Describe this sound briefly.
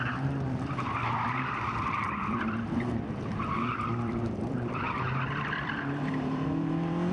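Rally car's engine revving hard and dropping back as it is driven through tight turns.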